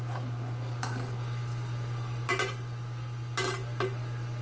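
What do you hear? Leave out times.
A metal ladle knocking and scraping against the side of an aluminium cooking pot while stirring cabbage and potatoes in broth. There are about six sharp clinks.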